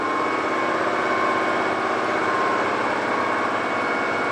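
A motor or engine running steadily, with a fast, even pulse and a thin steady whine on top.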